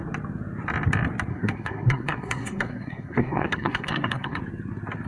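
Fishing reels being wound on jigging rods: many short, irregular mechanical clicks and rattles.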